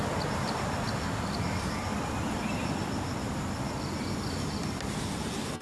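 Outdoor ambience: a steady hiss with an insect chirping in short high ticks, about three or four a second, that fade out about a second in; a single sharp click about four and a half seconds in.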